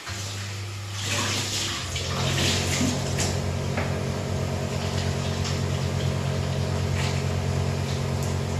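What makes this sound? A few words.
water tap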